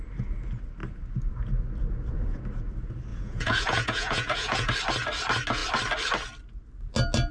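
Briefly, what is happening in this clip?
Strong wind buffeting the truck camper as a low, steady rumble, with cookware clinking and scraping.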